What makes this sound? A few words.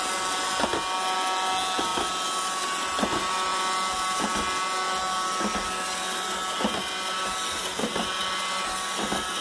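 robot vacuum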